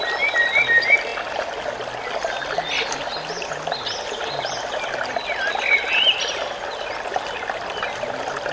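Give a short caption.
Shallow forest stream running over rocks, a steady rush of flowing water.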